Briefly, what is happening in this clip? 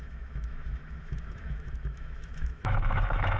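Mountain bike ridden fast over a dirt trail, picked up by a camera mounted on the bike: a rumbling rush of air over the microphone with irregular knocks and rattles as the bike jolts over bumps.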